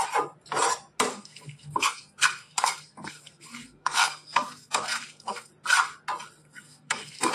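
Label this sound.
stirring spices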